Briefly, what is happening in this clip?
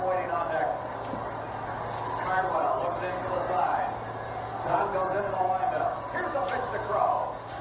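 A man's voice singing lines of operatic dialogue, the words unclear.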